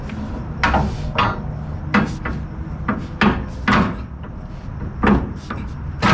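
About eight irregular knocks and clunks from work on a car's front suspension as a lowering coil spring is worked into its lower control arm.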